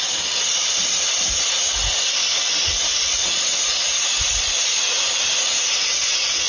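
Gravity-feed airbrush spraying paint, a steady hiss of compressed air that holds at an even level throughout.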